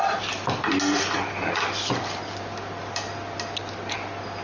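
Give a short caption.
Metal utensils clinking and scraping against a ceramic roasting dish and plate as a roast pork joint is lifted out and set down.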